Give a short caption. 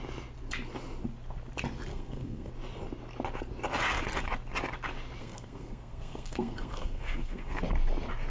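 A person biting into and chewing a crispy fried chicken sandwich with onion rings and bacon, close to the microphone: irregular wet mouth clicks and crunches.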